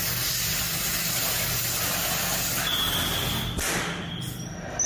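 Oxy-fuel gas cutting torch hissing steadily as its flame cuts through steel plate, over a steady low hum. A sharp knock comes a little under four seconds in, and after it the sound is quieter.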